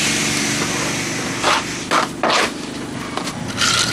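Hand tool scraping over freshly applied mineral scraped render (krabpleister) while details are finished by hand: a steady hiss, then three short scraping strokes about two seconds in, the last the loudest.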